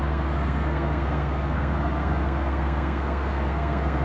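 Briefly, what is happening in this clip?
Hitachi ZX 350-3 high-reach demolition excavator's diesel engine running steadily under working load. Hydraulic whine comes and goes as the boom and jaw move.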